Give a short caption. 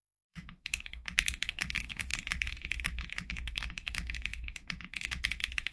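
Typing on a Portal mechanical keyboard fitted with Cow switches on a POM plate.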